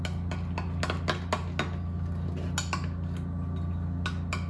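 Metal spoon clinking and scraping against a small glass bowl while stirring a mayonnaise dip, in quick irregular taps. A steady low hum runs underneath.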